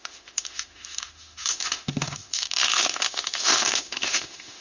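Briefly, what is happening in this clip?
Wrapper of a Topps Gypsy Queen baseball card pack being torn open by hand and crinkled: a string of crackles.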